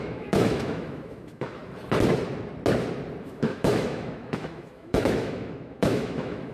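Aerial firework shells bursting in quick succession, a sharp bang every half second to second, each trailing off in a fading echo.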